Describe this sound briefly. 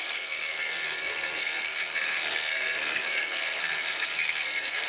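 RC model wood chipper running with a steady high whine and a dense mechanical rattle while branches are fed in.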